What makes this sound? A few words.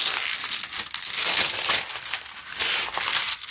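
plastic film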